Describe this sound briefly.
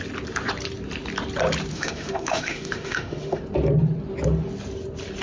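Soapy water in a washbasin splashing and dripping as gloved hands wash a small kitten, in short irregular splashes and drips over a faint steady hum.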